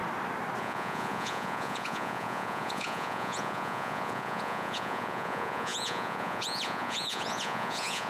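A run of sharp, high squeaks, several a second and growing louder over the last three seconds: a child's pajamas rubbing on a plastic playground slide on the way down. Steady wind noise lies underneath.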